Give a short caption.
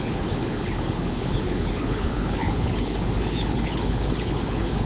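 Outdoor ambience: faint, scattered chirps, likely distant birds or insects, over a steady low hiss and hum.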